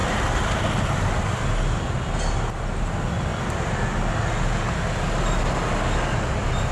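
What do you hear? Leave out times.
Heavy, slow city traffic heard from a moving motorcycle: a steady mix of engines and road noise.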